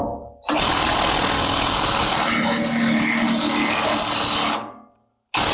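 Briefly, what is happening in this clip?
Cordless impact wrench hammering at a sawmill track-wheel bolt to loosen it: a few short bursts.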